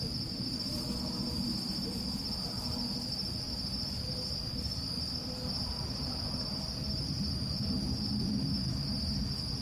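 Steady insect chorus, a constant high trill that runs unbroken, over a low rumble of background noise that swells about two thirds of the way through.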